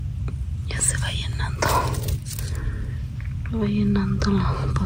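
A quiet, whispered or murmured voice, with a short hummed voice sound about three and a half seconds in, over a low steady rumble.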